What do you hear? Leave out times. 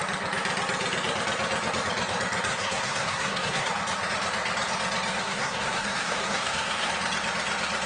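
A sharp click.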